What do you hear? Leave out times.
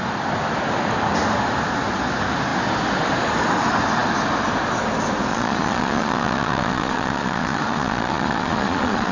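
Steady city street traffic noise, an even vehicle rumble and hiss with no distinct events.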